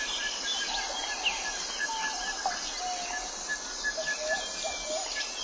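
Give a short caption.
Outdoor nature ambience of many birds chirping and calling over a constant high insect drone.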